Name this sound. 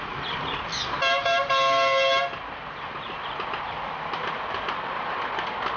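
train horn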